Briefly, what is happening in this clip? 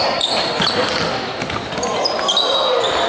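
Basketball bouncing and dribbling on a wooden gym floor amid players' and spectators' shouts, all echoing in a large hall.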